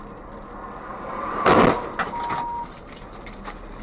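Road collision heard from inside a car: a noise swells and peaks in one loud burst about one and a half seconds in, then a short steady beep lasting about half a second, over a low steady vehicle hum.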